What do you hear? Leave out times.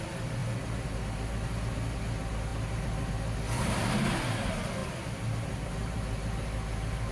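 305 cubic-inch Chevrolet small-block V8 marine engine running at a steady idle.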